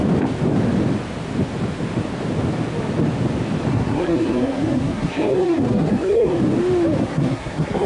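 Low rumble of wind buffeting an old camcorder's microphone, with children's voices calling out in long, wavering, rising-and-falling cries about halfway through.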